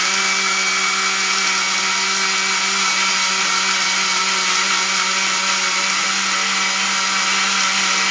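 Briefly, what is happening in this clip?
Vintage Walita Campeão 70 blender with a 350 W motor running steadily at full speed, chopping acerola cherries in water.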